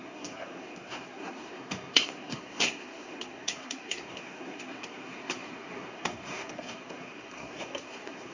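Box cutter cutting through the packing-tape seal on a cardboard box: scattered sharp clicks and scrapes of the blade and the handled cardboard, the loudest about two seconds in, over a faint steady hiss.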